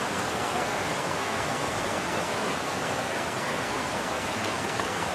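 Fast mountain stream rushing over rocks in whitewater: a steady, even roar of water.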